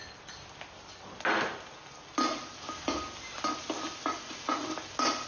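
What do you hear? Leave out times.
Chopped garlic sizzling in hot oil in a non-stick electric wok, with a few clinks as it is spooned in from a bowl.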